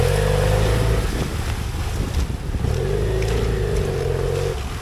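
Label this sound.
motorcycle engine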